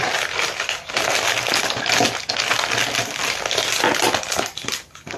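Clear plastic bag crinkling and rustling as a hand rummages through the small glitter pots inside it, growing quieter and more broken over the last couple of seconds.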